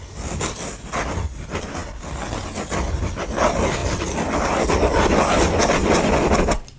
Sound effects > Objects / House appliances
Pencil scribble aggressively long
Pencil scribbles/draws/writes/strokes aggressively for a long time.
draw, pencil, write